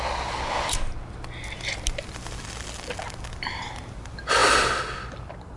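Soft breathing with a sharp click about half a second in and small scattered handling noises, then a clear outward breath like a sigh, lasting about half a second, a little before the end.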